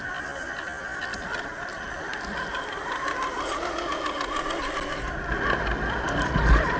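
Whine of an RC crawler's 55-turn brushed electric motor and gear drivetrain, wavering in pitch as the truck crawls through mud and grass. A short low thump comes near the end.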